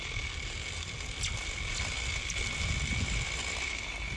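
Zipline trolley pulleys running on the steel cable, giving a steady high-pitched whine over a hiss, with a low rumble underneath.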